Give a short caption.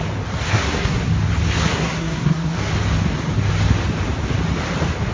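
Wind buffeting the microphone and sea water rushing past the hull of a boat under way.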